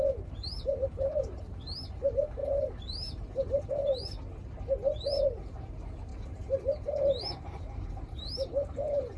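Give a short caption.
Birds calling without a break.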